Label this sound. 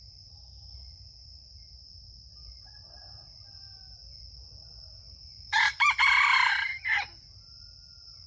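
rooster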